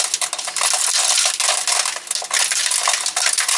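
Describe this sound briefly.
Gritty bonsai substrate being scraped and raked out of a tree's root ball: a near-continuous run of small clicks, crunches and scratches.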